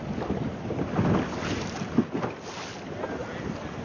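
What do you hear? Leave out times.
Wind buffeting the microphone over the wash of choppy water around a moving boat.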